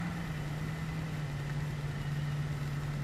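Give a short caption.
An engine idling steadily, its pitch rising briefly a few times as it is revved lightly.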